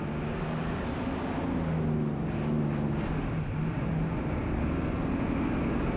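Engine of a moving road vehicle running with road noise, its pitch rising and falling a little as the speed changes.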